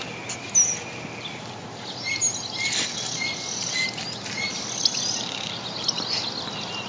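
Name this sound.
outdoor ambience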